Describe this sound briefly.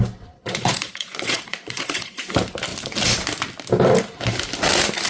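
Plastic wrapping being torn and peeled off a cardboard box by hand, crinkling and crackling in irregular bursts with a few sharper rips.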